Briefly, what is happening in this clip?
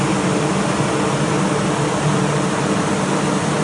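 Snow Realm SR-15 T tower fan snow gun running while making snow: a steady, unbroken noise with a low hum beneath it.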